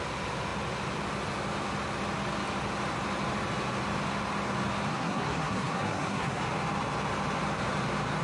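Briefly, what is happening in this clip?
Lippmann 3048J-W portable jaw crusher plant being test-run: a loud, steady mechanical noise.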